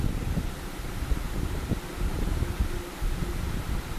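Low, uneven rumbling noise on the microphone, like wind or moving air buffeting it.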